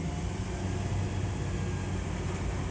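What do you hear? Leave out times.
Heavy diesel engines working hard under load as a crawler dozer tows a loaded 6x6 concrete mixer truck out of deep mud.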